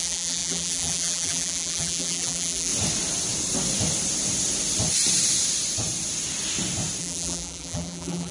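Steady hiss of compressed air from a pneumatic hole-punching machine, over low rustling and knocks from thin PE film being handled on the die plate. The hiss weakens near the end.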